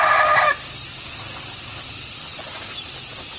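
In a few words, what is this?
rooster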